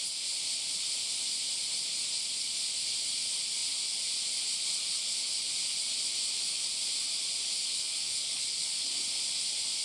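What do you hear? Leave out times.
Chorus of summer cicadas: a steady, high, shrill hiss with no break.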